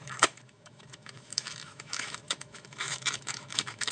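Plastic packaging crinkling and small vape cartomizers clicking as they are handled. There is one sharp click about half a second in, and a run of quick clicks and rustles through the second half.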